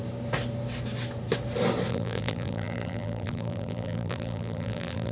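Light clicks and knocks of small objects being handled on a workbench, a few scattered in the first half, over a steady low electrical hum.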